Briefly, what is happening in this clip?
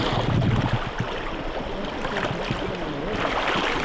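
River water running and splashing around a wader's legs in a shallow stream.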